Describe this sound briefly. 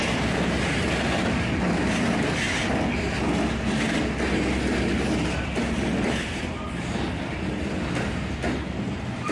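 A slow freight train of open steel freight wagons rolling past, its wheels rumbling and clattering on the track with many short knocks.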